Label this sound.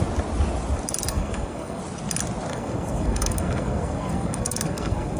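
ratchet wrench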